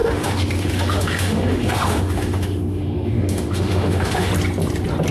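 Water splashing and sloshing in a plastic basin as raw goat meat is washed by hand, with a short lull in the middle.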